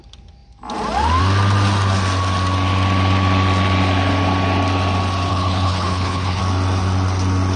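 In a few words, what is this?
lawn mower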